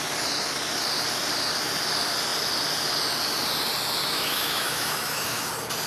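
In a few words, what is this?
spray paint can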